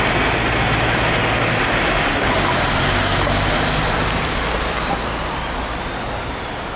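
A steady wash of outdoor street noise with a low engine hum underneath, fading out gradually.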